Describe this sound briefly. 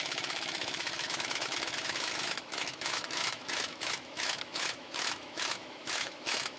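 Nitro Cat 1/2-inch impact wrench hammering on a stuck locking lug nut.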